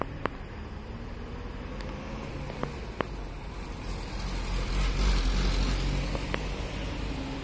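Road traffic, with an ambulance van's engine pulling away through an intersection. The low rumble swells to its loudest about four and a half to five and a half seconds in as the van passes, and a few sharp clicks sound over it.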